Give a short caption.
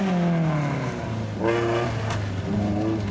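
Open-cockpit racing car's engine revving hard on a slalom run.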